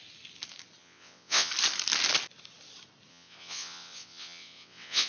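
Clear plastic wrap being peeled and torn off an Apple Watch box, crinkling. One long tear about one and a half seconds in is the loudest, lasting about a second, with shorter rustles before and after it.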